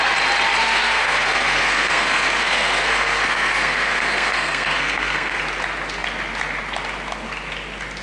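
Arena audience applauding, the applause gradually dying away to a few scattered individual claps near the end.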